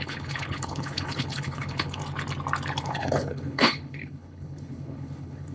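Cubed pumpkin simmering in sugar syrup in a stainless steel saucepan, with many small bubbling pops while a metal spoon stirs it. A single sharp metallic clink comes about three and a half seconds in, then the bubbling goes quieter. A low steady hum runs underneath.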